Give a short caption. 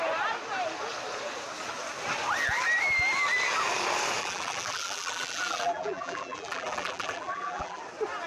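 Crowd yelling and screaming around a torito, a bull-shaped frame of fireworks, as it sprays hissing sparks and popping rockets among them.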